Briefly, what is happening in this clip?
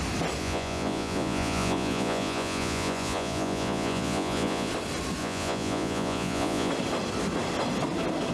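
Hanshin 5700-series local electric train pulling out and running along the platform, its wheels clattering steadily.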